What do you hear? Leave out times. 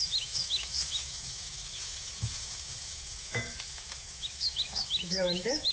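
Sliced onions and whole spices frying in oil in a stainless steel pan, sizzling steadily while being stirred with a silicone spatula.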